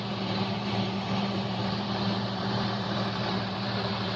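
Diesel generator set running steadily at constant speed, a continuous engine drone with noise from its fans and exhaust.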